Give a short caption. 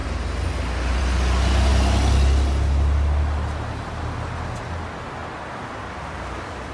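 Street traffic noise with a large truck and trailer passing close by.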